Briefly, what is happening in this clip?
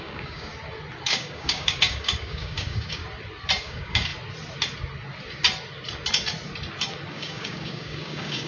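Irregular small metallic clicks and taps from the parts of a satellite dish's feed arm and mount being fitted together by hand.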